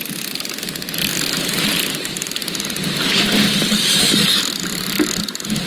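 A spinning rod and reel being handled, with the reel clicking and a jacket rustling.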